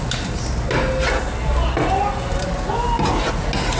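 Wooden spatula stirring ground beef in a nonstick frying pan, making irregular knocks and scrapes against the pan.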